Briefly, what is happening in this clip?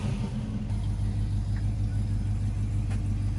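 Chevelle's swapped-in 5.7-litre LS1 V8 settling from a throttle blip into a steady idle, its exhaust giving a low, even rumble, with a couple of faint clicks.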